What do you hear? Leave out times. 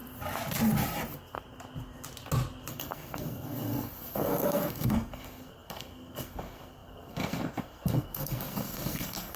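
A cardboard shipping box being opened by hand: a table knife slitting clear packing tape.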